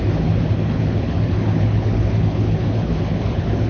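Steady low machinery hum of running rooftop HVAC equipment, even and unbroken.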